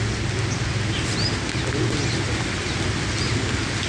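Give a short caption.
Potato and aubergine sabzi frying in oil in a kadhai: a steady sizzling hiss with small crackles and a few short high chirps.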